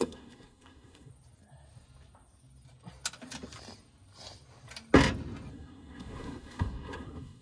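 Injector pump being worked loose from a 1987 Mitsubishi Fuso truck's diesel engine: scattered metal clunks and scrapes, the loudest a heavy knock about five seconds in.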